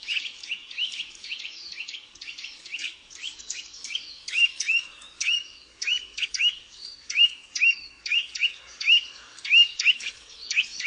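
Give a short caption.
Eurasian nuthatch calling.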